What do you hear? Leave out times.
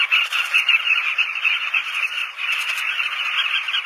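A breeding colony of southern carmine bee-eaters calling all together: a dense, unbroken chorus of many short overlapping calls.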